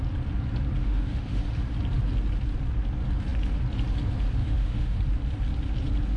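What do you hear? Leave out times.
Wind buffeting an action camera's microphone while cycling, heard as a steady low rumble, with riding noise under it.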